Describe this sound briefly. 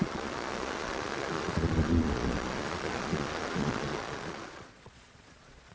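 Heavy rain falling steadily.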